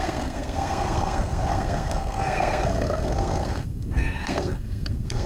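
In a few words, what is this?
ice auger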